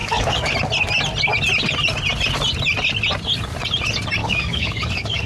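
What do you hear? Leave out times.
A brood of young chicks peeping continuously, with many high calls overlapping. A low steady hum runs underneath, and a single brief thump comes late on.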